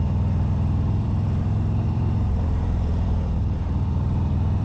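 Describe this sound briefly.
Harley-Davidson Road Glide's V-twin engine running steadily while riding, with a low, even exhaust note and wind and road noise over it.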